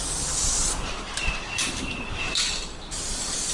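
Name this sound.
aerosol spray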